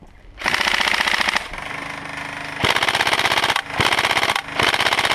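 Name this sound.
airsoft gun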